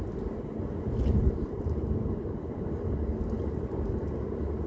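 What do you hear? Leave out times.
A car being driven: a steady low rumble of engine and tyres on the road.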